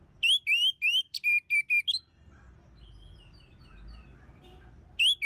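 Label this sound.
thrush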